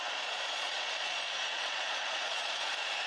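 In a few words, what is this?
jet engine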